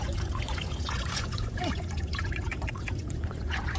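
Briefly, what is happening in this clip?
Water trickling and pouring off a mesh fish trap as it is lifted and shaken out of the floodwater.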